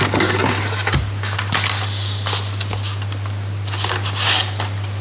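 Plastic blister-card packages of Hot Wheels cars clicking and rattling against each other and the cardboard case as one is pulled out, a few light clicks in the first two seconds and a soft rustle about four seconds in, over a steady low hum.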